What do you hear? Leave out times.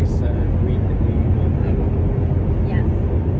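Steady low road-and-engine rumble inside the cabin of a moving car, with voices talking over it now and then.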